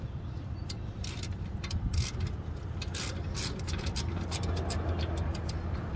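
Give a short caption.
Irregular metallic clicks and clinks of a small ratchet wrench and socket being worked by hand, over a steady low hum.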